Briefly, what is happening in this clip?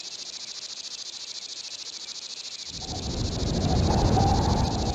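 An atmospheric soundtrack under title cards: a steady high hiss throughout.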